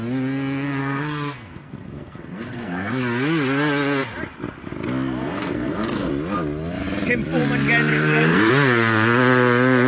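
Off-road motorcycle engine revving up and down over and over as the throttle is worked through turns. It dips briefly twice, then gets louder near the end.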